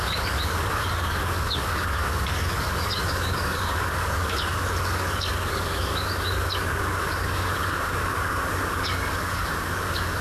Weimar, Deutschland - westpunkt
SeaM (Studio fuer elektroakustische Musik) klangorte - WestPunkt
Germany, 23 April 2012